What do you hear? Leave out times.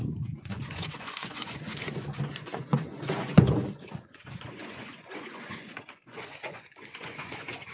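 A knife cutting into a whole tuna on a wooden deck, with several sharp knocks.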